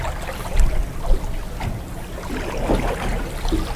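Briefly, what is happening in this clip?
Open-water boat ambience: water moving against the hull and wind buffeting the microphone.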